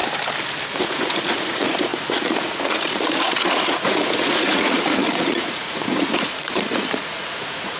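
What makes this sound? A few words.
cooler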